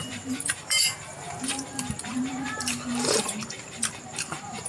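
Spoons clinking and scraping against ceramic bowls and plates while eating, a few scattered clinks with the sharpest about a second in and just after three seconds.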